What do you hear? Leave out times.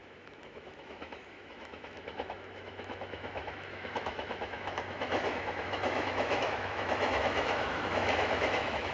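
Diesel train passing, its wheels clicking rapidly over the rail joints.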